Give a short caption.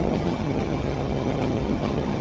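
A SEPTA Route 101 Kawasaki light-rail trolley pulls away from a stop and picks up speed, heard from inside the car.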